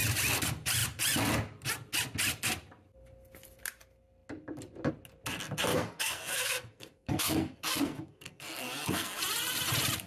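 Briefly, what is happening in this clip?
Cordless DeWalt drill backing hinge-bracket screws out of a refrigerator cabinet, running in several short bursts with pauses between them.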